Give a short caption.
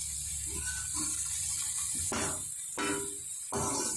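Steel ladle stirring cauliflower florets frying in oil in a metal wok.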